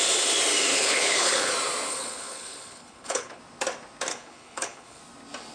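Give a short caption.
Electric hand mixer with spiral dough hooks running at speed through a thin quark-and-egg batter.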